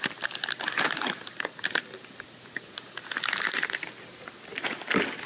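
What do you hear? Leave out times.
Plastic bags and wrapping around 3D-printer kit parts crinkling as they are handled, in irregular crackly bursts.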